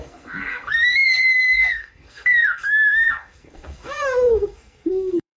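A toddler's high-pitched squealing laughter: two long squeals, then a shorter falling one and a brief final squeal. The sound cuts off suddenly just before the end.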